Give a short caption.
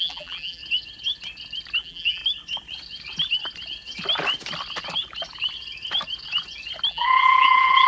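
Night chorus of frogs: continuous rapid chirping.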